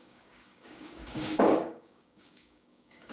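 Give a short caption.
Styrofoam packing and a cardboard box being handled while an embroidery machine is unpacked: foam and cardboard rubbing and scraping.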